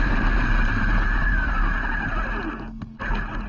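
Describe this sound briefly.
Brushless electric motors of large RC off-road trucks running hard, their whine rising and falling with the throttle over a constant rush of noise.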